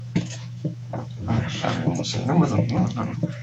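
Folded paper slips rustling and scraping as a hand rummages in a small cardboard box, under quiet talk.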